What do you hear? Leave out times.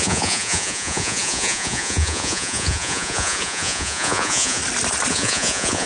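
Hikers' footsteps on dry fallen leaves and loose stones, an uneven run of steps with scattered clicks and knocks of stone.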